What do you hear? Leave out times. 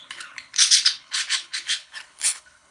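Budgerigars chattering: an irregular string of short, sharp chirps and squawks.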